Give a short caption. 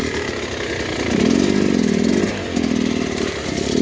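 Beta X-Trainer 300 two-stroke dirt bike engine, revving up in repeated surges and dropping back between them as the bike is ridden slowly over rocks and brush.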